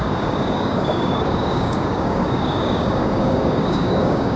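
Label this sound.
crow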